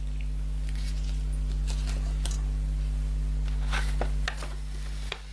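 White paper carrier bag rustling and crinkling as it is handled, a few short crackles spread through, over a steady low hum.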